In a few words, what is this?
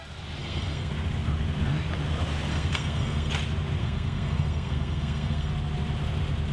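car horn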